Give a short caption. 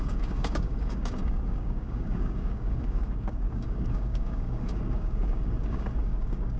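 Toyota VX 4x4 driving off-road over sandy desert tracks: a steady low rumble of engine and tyres, broken by frequent short knocks and rattles.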